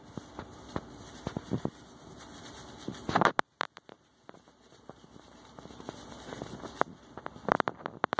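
Handling noise: scattered rubbing, clicks and knocks as a wet cat is held in a bathtub and the phone camera is moved. A steady hiss runs underneath and cuts off suddenly about three and a half seconds in.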